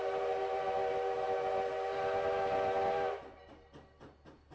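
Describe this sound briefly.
Sierra Railway #3, a 4-6-0 steam locomotive, blowing its rebuilt chime whistle loud and clear in the long, long, short, long pattern of a grade-crossing signal.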